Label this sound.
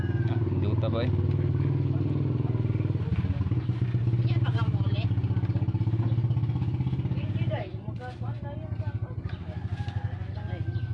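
engine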